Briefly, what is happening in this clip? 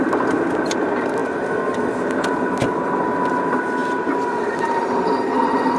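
Running noise heard inside a Thalys high-speed train carriage as it rolls into the station.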